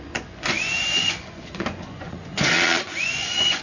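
Cordless drill-driver running twice, each run about a second long with a whine that rises in pitch and then holds, as it backs out the screws of a TV's plastic rear cover.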